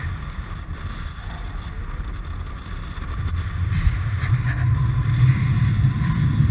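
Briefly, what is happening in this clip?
Wind rushing over the camera microphone as a tandem paraglider flies steeply banked 360° turns: a low buffeting rumble.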